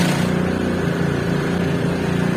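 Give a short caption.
A fire engine's motor running steadily to drive its pump, drawing flood water out through hoses.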